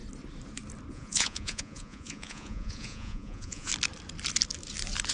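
Protective plastic wrap being torn and peeled off a brand-new fly rod: irregular crinkling and crackling, a few sharp crackles at first, then denser and louder in the last couple of seconds. Low wind rumble on the microphone underneath.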